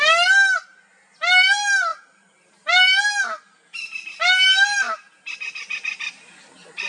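Male Indian peafowl (peacock) giving its loud wailing call four times in a row, each call rising then falling in pitch, followed by a fast stuttering run of short notes.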